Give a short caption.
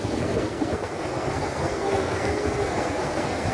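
Steady rushing rumble of a lahar, a cold-lava flood of muddy water and stones flowing down a rocky volcanic river channel, mixed with wind buffeting the microphone.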